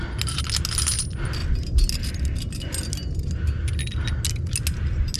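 Carabiners and cams on a trad climbing rack clinking and jangling against each other in many short, irregular metallic clinks as the climber moves and handles his gear.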